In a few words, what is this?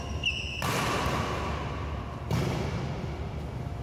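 badminton racket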